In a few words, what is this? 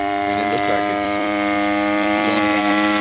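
RC airplane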